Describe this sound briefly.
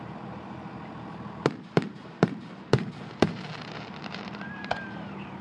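Aerial fireworks display: shells bursting in sharp bangs at irregular intervals, some in quick clusters of several reports.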